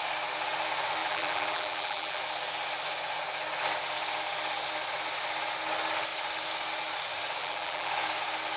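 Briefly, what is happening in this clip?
Sawmill band saw cutting lengthwise through a log: a loud, steady hiss of the blade in the wood over the hum of the machine.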